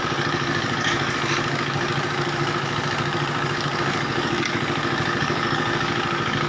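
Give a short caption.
A 10 HP diesel engine running steadily, driving a dowel machine that turns square wooden sticks into 19 mm round broom handles, its cutter heads whirring as the wood is fed through.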